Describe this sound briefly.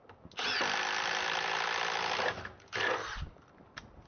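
Cordless impact driver boring holes through a wooden stud with a spade bit, with the rattling hammer of the impact mechanism under a motor whine that rises and falls. It runs in bursts.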